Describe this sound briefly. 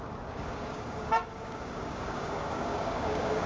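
Trolleybuses and street traffic passing.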